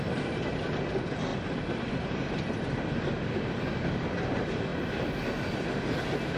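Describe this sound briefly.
Freight cars (hoppers, gondolas and tank cars) rolling past close by: steel wheels clicking over rail joints under a steady rumble, with a few short high wheel squeals.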